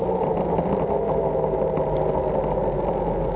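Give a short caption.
Xiaomi Mijia M365 electric scooter ridden at about 22 km/h on a wet street.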